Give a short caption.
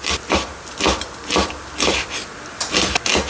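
A kitchen knife slices wine-soaked dried figs on a plastic cutting board.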